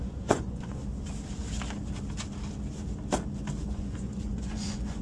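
Plastic C-clips on a Graco Pack 'n Play bassinet netting snapping onto the playard's top rails: two sharp clicks, the louder about half a second in and another a little over three seconds in. Soft handling rustle comes between them.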